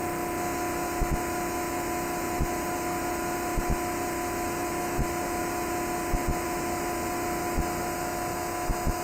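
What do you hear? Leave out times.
Steady electrical mains hum in the recording chain, quiet.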